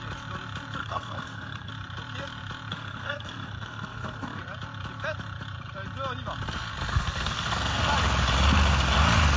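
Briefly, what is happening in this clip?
Vittorazi Moster 185 two-stroke paramotor engine and propeller at low throttle.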